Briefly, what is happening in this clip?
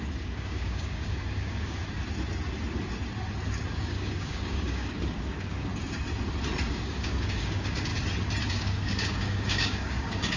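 Loram maintenance-of-way work train passing close by.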